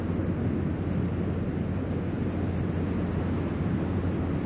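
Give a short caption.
Ocean surf breaking and washing up the beach: a steady rushing noise, heaviest in the low rumble.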